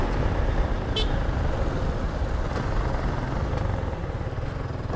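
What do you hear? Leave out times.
Motorcycle engine running while riding along a road, with wind rushing over the microphone.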